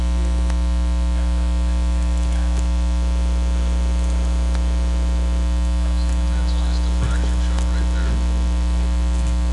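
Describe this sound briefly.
Loud, steady electrical mains hum, a low drone with a stack of higher overtones, with a few faint ticks scattered through it.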